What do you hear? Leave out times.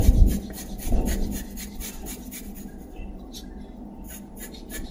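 Pencil shading on drawing paper.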